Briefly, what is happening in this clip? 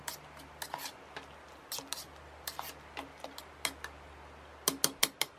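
Metal spoon stirring and scraping inside a small stainless steel camp pot, with scattered clinks against the pot's sides.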